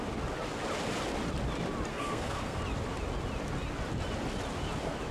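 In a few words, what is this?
surf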